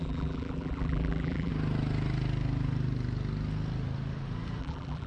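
A motor vehicle's engine running close by, a low steady hum that swells to its loudest about two to three seconds in, then eases off.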